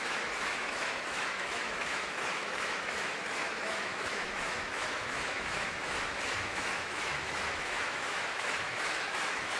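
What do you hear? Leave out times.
Steady applause from a full concert-hall audience, with the orchestra players clapping too, after a concerto performance.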